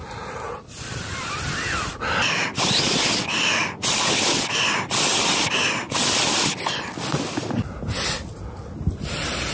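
A person blowing hard into a bundle of dry grass tinder to coax a friction-fire ember into flame, in a run of long breaths about one a second. The dry grass rustles in gloved hands.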